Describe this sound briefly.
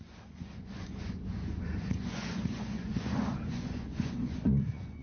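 Ford Transit minibus on the move, heard from inside the cabin: steady low engine and road rumble with rattles and knocks.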